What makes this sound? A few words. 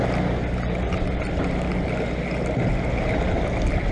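boat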